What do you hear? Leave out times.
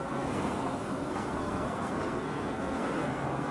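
Steady rumble of traffic with Bombardier Flexity 2 trams running along the street track, as a tram pulls away and another approaches.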